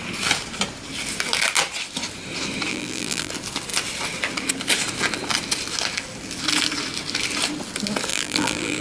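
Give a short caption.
Handling noise from a velcro-fastened reflective LED arm band: scratchy rustling and crinkling throughout.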